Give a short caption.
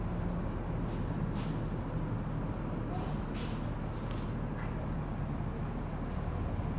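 Car engine running inside an enclosed car wash garage over a steady mechanical background noise, with short hissing bursts now and then.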